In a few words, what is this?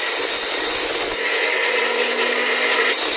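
angle grinder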